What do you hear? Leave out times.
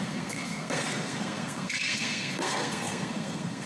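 Tennis ball being struck by rackets and bouncing on an indoor hard court during a rally.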